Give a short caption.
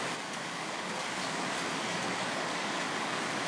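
Heavy monsoon downpour: a loud, steady hiss of rain that runs on without a break.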